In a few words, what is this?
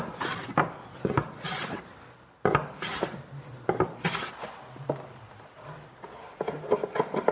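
hand plane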